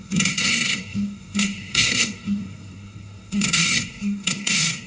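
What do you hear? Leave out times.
MIG welder tack- and stitch-welding car-body sheet metal.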